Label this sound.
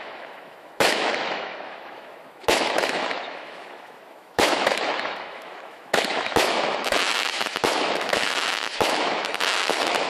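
fireworks battery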